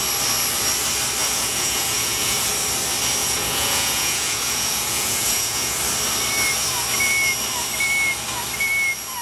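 Steady rushing, whooshing machine noise. From about two-thirds of the way in, a run of short high squeaks repeats about every two-thirds of a second.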